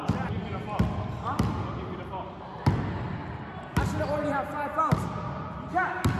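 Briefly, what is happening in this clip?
Basketball dribbled on the wooden floor of a large sports hall.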